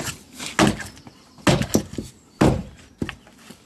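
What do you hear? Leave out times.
Splitting maul striking a cypress firewood round on a chopping block.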